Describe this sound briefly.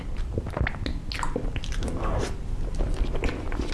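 Close-miked chewing and mouth sounds of someone eating soft cream sponge cake: a steady run of small wet clicks and smacks.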